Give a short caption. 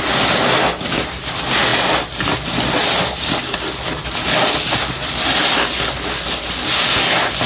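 Foam-soaked bath sponge squeezed and kneaded by hand in a sink of sudsy water: irregular wet squishes with a crackling hiss of bursting foam.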